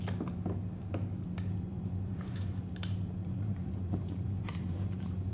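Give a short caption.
Scattered light knocks and clicks of a homemade PVC-and-steel kayak dolly being slotted into the stern scupper holes and the kayak being tipped up onto its wheels, over a steady low hum.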